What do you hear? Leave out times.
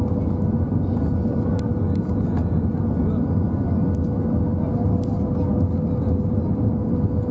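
Steady cabin noise of an Airbus A320-232 (IAE V2500 turbofans) heard from a seat over the wing on approach with flaps extended: a loud, even rush of airflow and engines with a thin steady tone running through it.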